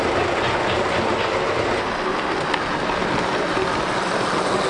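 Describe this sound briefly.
OO gauge model train running past along the layout track: a steady rumble of the locomotive's motor and the wheels on the rails, with light clicking as the wheels pass over rail joints.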